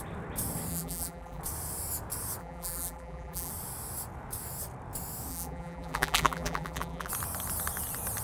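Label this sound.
spray can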